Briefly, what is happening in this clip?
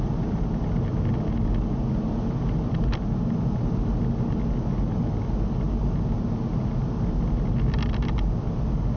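Car interior driving noise: a steady low rumble of tyres and engine heard from inside the cabin. A few faint ticks or rattles are scattered through it.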